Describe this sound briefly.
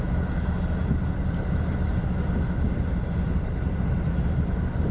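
Steady running noise heard inside a limited express train car moving at speed, with wheels on the rails and occasional faint rail clicks.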